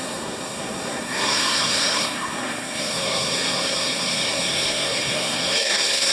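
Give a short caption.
Cordless drill-driver running in three bursts against a wooden seat board, driving in a screw.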